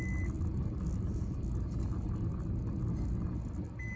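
Low, steady road and engine rumble inside a moving car's cabin. A car warning chime sounds in short, high beeps about once a second at the start and again near the end.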